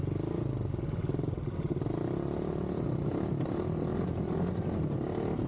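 Polaris RZR 170's small single-cylinder four-stroke engine running steadily as the side-by-side is driven over rough ground, its pitch rising and falling slightly with the throttle.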